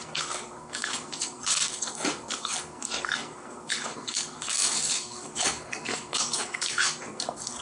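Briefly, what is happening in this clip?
Close-miked eating of fried chicken.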